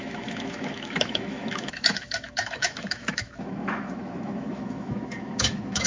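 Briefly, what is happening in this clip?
Water being poured into the copper boiler of a Belgian balance siphon coffee maker, with metal and glass clinks from its fittings.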